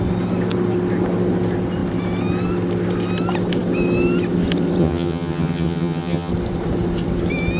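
Eagles giving a series of short, high, rising chirping calls, several in quick succession midway and one more near the end, over the steady hum of an idling outboard motor; a few sharp clicks near the start.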